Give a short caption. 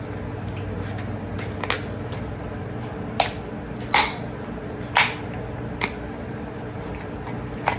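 Kitchen scissors snipping through Alaskan king crab shell: a series of sharp, irregular cracks and snaps.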